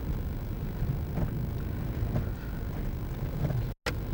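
Steady low rumble of a moving vehicle on a rough dirt road, with wind noise on the microphone. The sound cuts out to silence for an instant about four seconds in.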